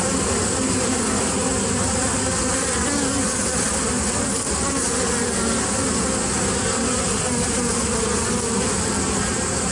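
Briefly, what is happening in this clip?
Honeybees buzzing at a nuc hive's entrance: a steady, continuous hum of many bees flying in and out, its pitch wavering slightly as individual bees pass close.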